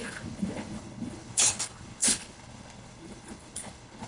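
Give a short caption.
Irregular sharp knocks and clicks.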